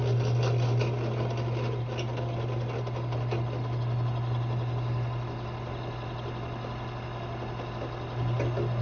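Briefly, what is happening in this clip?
A drill press motor running with a steady hum.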